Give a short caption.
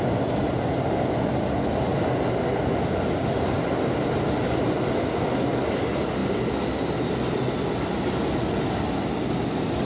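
R32 New York City subway train pulling into the station on the far track.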